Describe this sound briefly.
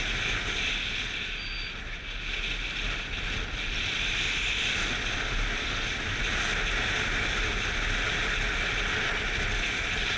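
Rushing wind and running noise of a moving motorcycle, heard through an action camera mounted on the bike.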